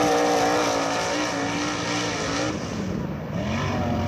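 A USAC non-wing sprint car's 410 cubic-inch V8 runs at speed around a dirt oval, its engine note wavering in pitch. About three seconds in, the sound thins and fades as the car pulls away.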